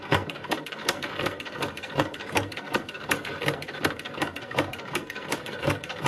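Sewing machine running with an ultimate ruffler foot, stitching and pleating a strip of thick fabric: a noisy, rapid, steady clatter of stitches with a louder clack about three times a second.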